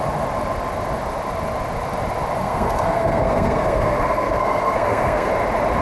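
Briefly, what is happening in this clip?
Traffic crossing the highway bridge overhead.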